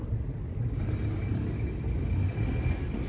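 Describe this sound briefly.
Street traffic.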